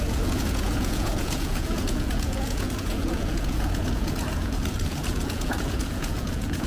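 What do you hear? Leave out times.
Wet city street ambience with a flock of feral pigeons cooing close by, among many light ticks and taps, over passers-by's voices and a steady low rumble of the city.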